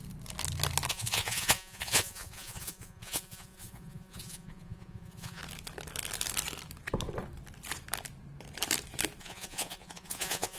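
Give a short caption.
Plastic sachet of instant jelly powder being crinkled and torn open.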